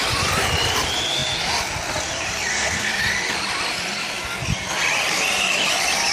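Radio-controlled model cars racing: high motor whine rising and falling in pitch as they speed up and slow down through the corners.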